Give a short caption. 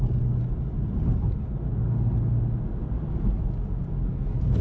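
BMW M4 Competition's twin-turbo inline-six heard from inside the cabin while driving, its engine note rising and falling with the throttle.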